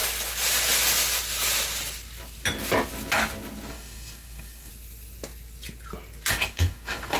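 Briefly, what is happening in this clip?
Food sizzling in a frying pan, with a few sharp knocks of a utensil against the pan.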